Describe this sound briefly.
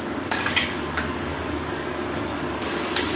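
Metal spatula stirring a watery chili-spice sauce in a metal wok, scraping with a few sharp clinks against the pan over a steady hiss.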